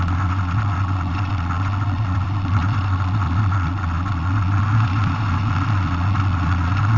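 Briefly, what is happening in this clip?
Car engine running steadily at cruising speed with road noise, heard from inside the cabin.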